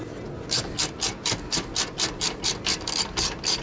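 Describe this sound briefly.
Hand ratchet with a 13 mm socket being worked back and forth to unscrew a brake caliper bolt.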